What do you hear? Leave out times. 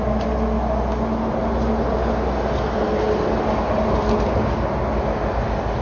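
A swarm of honeybees flying and buzzing around the hives in a steady hum, while a large vehicle passes behind the fence.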